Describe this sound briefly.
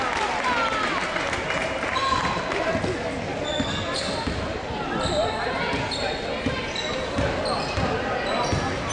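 Live girls' basketball game in a reverberant gymnasium: the ball bouncing on the hardwood court and sneakers squeaking.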